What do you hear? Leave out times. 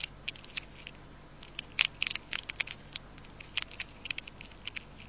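Ear pick scraping inside the ear canal: irregular crackling and scratching clicks that come in clusters, over a faint steady low hum.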